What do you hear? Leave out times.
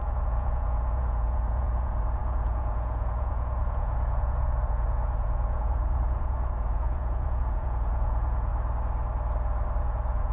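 Cessna L-19 Bird Dog's Continental O-470 six-cylinder engine and fixed-pitch propeller running at low power while taxiing, heard from the cockpit.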